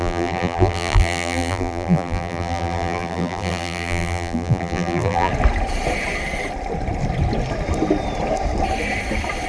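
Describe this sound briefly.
Scuba diver breathing through a regulator underwater.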